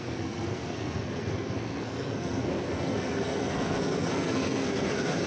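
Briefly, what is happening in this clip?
PKP Intercity passenger coaches rolling past along the platform with a steady rumble of wheels on the rails.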